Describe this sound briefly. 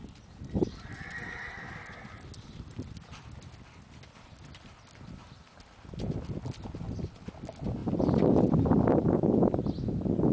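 A horse walks with hoofbeats on dirt.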